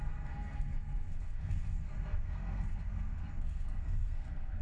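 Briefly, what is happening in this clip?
Volvo B9TL double-decker bus's six-cylinder diesel engine and drivetrain under way, heard from inside the upper deck: a steady loud low rumble with road noise, and faint whining tones that rise and fall as it drives.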